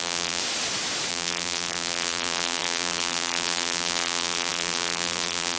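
Waterfall in full flow: a steady, even rush of falling water.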